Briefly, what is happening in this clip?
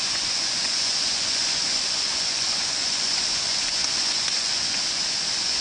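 A river in flood pouring over a low dam: a steady, unbroken rush of falling water.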